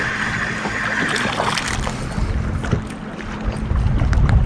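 Water lapping and sloshing against a plastic kayak hull, with scattered light clicks and knocks. Wind rumbles on the microphone about three and a half seconds in.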